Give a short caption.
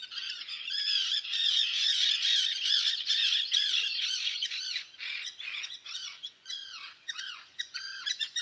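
Common terns calling at a breeding colony: many high calls overlapping.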